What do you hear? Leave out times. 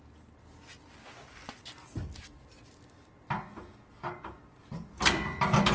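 Knocks and clanks of metal parts being handled while the air tank for a train horn is fitted under a pickup truck.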